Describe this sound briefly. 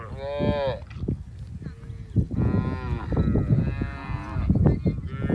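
Cattle in a herd of cows and calves mooing, about five drawn-out calls, some bending in pitch and some overlapping, over a steady low rumbling noise.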